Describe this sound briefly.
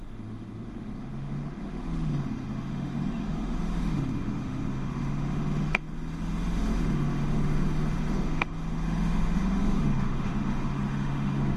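2015 BMW X5's petrol engine pulling hard at high revs under full acceleration, heard from inside the cabin with heavy road and wind noise.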